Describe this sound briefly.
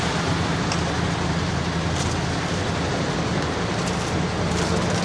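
MAN TGS 33.430 truck's diesel engine idling steadily, heard from inside the cab as a low, even hum.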